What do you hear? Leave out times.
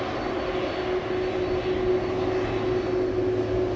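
Airliner jet engines running close by.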